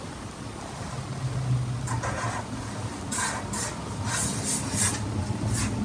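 Pen scratching on sketchbook paper, faint: a series of short drawing strokes from about two seconds in, over a faint low hum.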